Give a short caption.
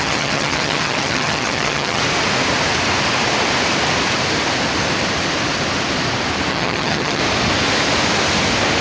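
A tiered waterfall splashes into a stream pool, making a steady rush of falling water.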